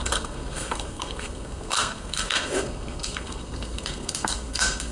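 A person eating cooked seafood: chewing, with scattered crisp cracks and clicks as a cooked crab's shell is broken apart by hand, the loudest crack about one and a half seconds in.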